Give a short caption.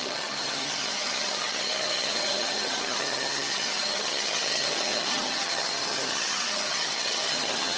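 Shark Infinity bagless upright vacuum switched on.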